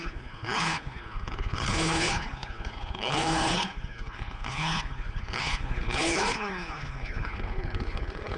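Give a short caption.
FG 1/5-scale RC truck's 27cc two-stroke gas engine with a tuned pipe, its throttle blipped again and again: about sixteen short revs, each a quick rise in pitch, over a buzzing idle.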